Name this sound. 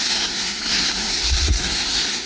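footsteps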